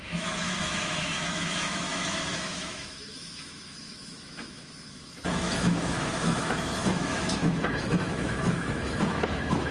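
A steady hum for about three seconds, then, from aboard a moving steam locomotive, a regular rhythm of exhaust beats and wheels running over the rails, about two to three beats a second.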